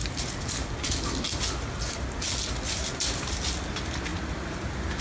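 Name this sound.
rustling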